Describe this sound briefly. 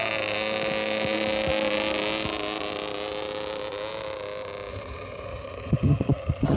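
ED Baby model diesel engine in a Keil Kraft Piper Super Cruiser model plane running flat out with a high, steady buzz.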